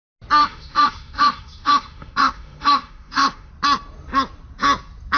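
A goose honking over and over, short even calls about two a second, starting about half a second in.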